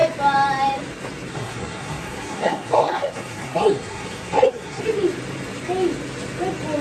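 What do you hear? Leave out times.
Beagle-lab mix dog whining in the bathtub: a string of short rising-and-falling cries.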